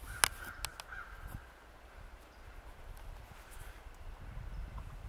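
Handling noise as a camera lens is wiped clean right at the microphone: a few sharp clicks in the first second, then low rubbing and rustling.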